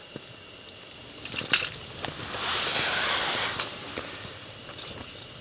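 Clothing rustling close to the microphone for about a second, with a few light clicks around it, as a fisherman shifts his arm and body; otherwise a quiet background.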